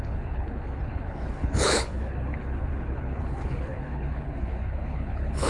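Steady low rumble of outdoor town background noise, with two short, sharp noisy bursts: one about two seconds in and one near the end.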